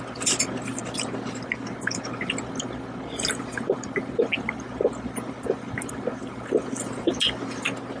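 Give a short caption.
Close-up eating sounds from a cup of instant noodles: chewing and mouth noises, with scattered clicks and rustles from handling the paper bowls and packaging.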